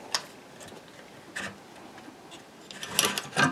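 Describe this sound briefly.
Light handling clicks and rubbing of an AR-15 lower receiver being shifted in a plastic magazine-well vise block: a few scattered taps.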